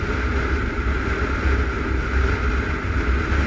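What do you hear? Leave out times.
ATV engine running at a steady speed while riding on gravel, with wind noise.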